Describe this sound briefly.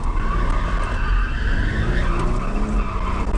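1999 Ford Mustang heard from inside the cabin while drifting: the engine revs up and down under a heavy rumble, and the tyres squeal in two long slides.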